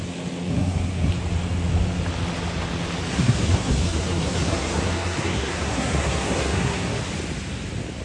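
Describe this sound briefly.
Surf washing on a sandy beach, with wind buffeting the microphone.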